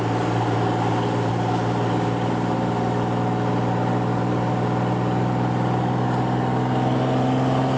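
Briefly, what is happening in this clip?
Ford F-150's 4.2-litre V6 running through a Flowmaster dual exhaust, its engine note holding a steady pitch for long stretches with a few sudden drops.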